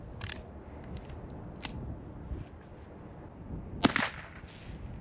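A single .22 LR shot from a Henry Golden Boy lever-action rifle about three and a half seconds in, a sharp crack with a short tail. Several lighter clicks come before and after it as the lever is worked between shots.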